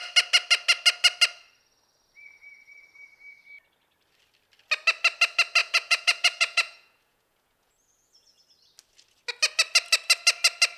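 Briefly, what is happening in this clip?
Cooper's Hawk giving its loud, piercing 'kac-kac-kac' call.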